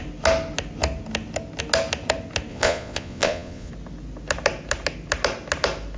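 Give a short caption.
A defective left Ctrl key on a DrunkDeer A75 Hall Effect keyboard, pressed over and over. Each press gives a click with a short ringing tone, and the key sounds scratchy and noisy.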